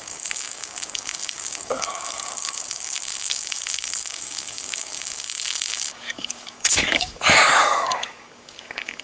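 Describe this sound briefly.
Close-up sounds of a glass beer bottle being opened and drunk from.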